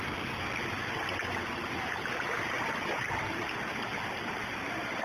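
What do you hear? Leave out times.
Floodwater rushing and washing steadily.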